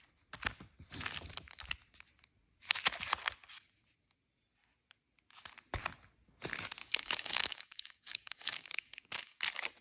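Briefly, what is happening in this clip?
Clear plastic packaging crinkling and tearing as sealed stationery packets are handled and opened, in irregular bursts with short pauses.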